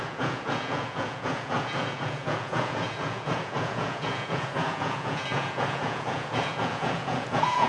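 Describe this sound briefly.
Steam locomotives working a train away from the station, with a fast, steady exhaust chuff and hiss.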